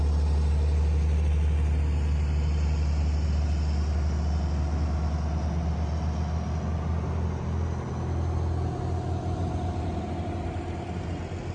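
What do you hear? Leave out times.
Diesel engines of antique heavy trucks, Brockways among them, running as the trucks drive past one after another.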